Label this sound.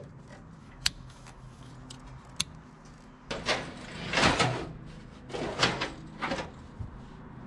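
tractor engine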